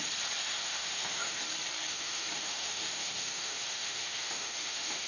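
Giant freshwater prawns frying in hot mustard oil in a kadai, a steady sizzle of bubbling oil.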